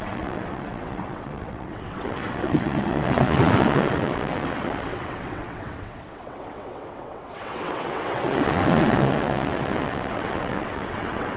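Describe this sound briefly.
Small sea waves breaking and washing up a sandy beach.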